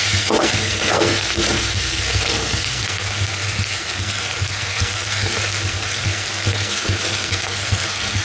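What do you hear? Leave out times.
Chopped bitter gourd, onion and tomato sizzling in oil in a pan.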